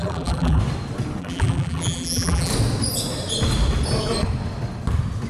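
A basketball bouncing on a hardwood gym floor, with many short high-pitched squeaks of sneakers on the court and players' voices in a large hall.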